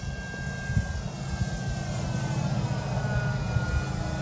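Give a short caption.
Blitz RC Works Cessna 182 radio-control scale model flying overhead.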